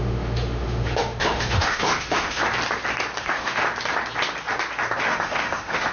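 Audience applauding, breaking out about half a second in and running on as a dense patter of clapping.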